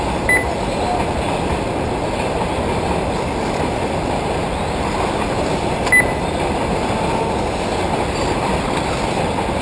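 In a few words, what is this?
lap timer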